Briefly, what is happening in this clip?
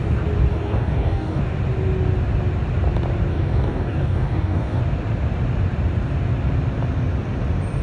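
Running noise heard inside a JR 211 series electric train.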